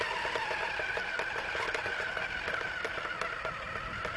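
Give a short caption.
Radio-controlled truck driving, heard close from its own chassis: a motor whine that rises and falls in pitch with speed over a steady rattle of chassis and tyres.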